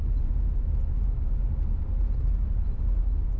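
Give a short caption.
Car driving along, a steady low road-and-engine rumble with no change in pace.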